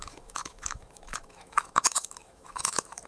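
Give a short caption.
Corgi biting and chewing pieces of raw meat and organ treats taken from a hand, with wet crunching and lip-smacking.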